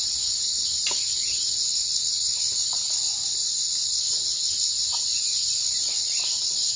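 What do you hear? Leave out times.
A steady, unbroken high-pitched chorus of insects, with a few faint clicks.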